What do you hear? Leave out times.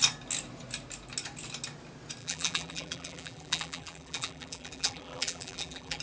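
Hand tools working on bolts: a ratchet wrench clicking quickly.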